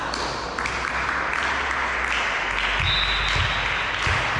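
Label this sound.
crowd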